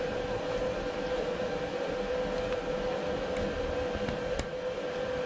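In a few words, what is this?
machine hum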